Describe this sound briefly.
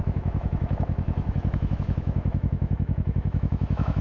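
Kawasaki Versys 650's parallel-twin engine running under way, heard from the rider's seat.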